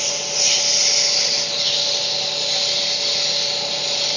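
600-grit wet/dry sandpaper rubbing on a spinning acrylic pen blank on a lathe: a steady wet hiss over the lathe's faint steady hum, stopping near the end. The sandpaper is kept wet with water so the plastic stays cool.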